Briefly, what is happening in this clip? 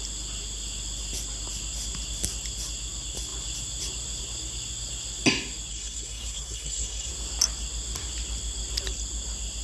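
Insect chorus: a steady high-pitched trilling held on several even tones, over a low rumble that pulses regularly.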